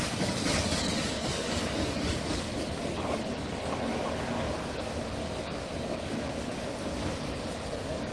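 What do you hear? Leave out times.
Freight train of covered hopper and autorack cars rolling steadily past: a continuous rumble and rattle of steel wheels on the rails.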